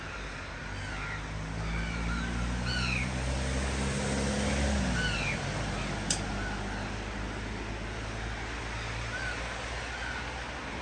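Small birds chirping over and over, while a motor vehicle's engine hum builds, peaks about five seconds in and drops away as it passes. A single sharp click comes about six seconds in.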